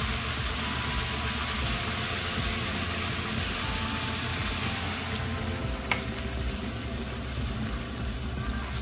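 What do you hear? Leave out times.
Food sizzling as it fries in a pan, over a low steady rumble.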